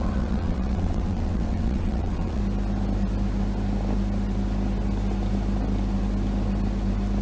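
Kitten purring steadily, a continuous low hum.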